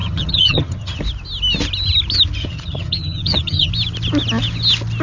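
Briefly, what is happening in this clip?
Young chickens giving many short, high, contented chirps and trills as they forage, with occasional sharp taps of pecking on the ground.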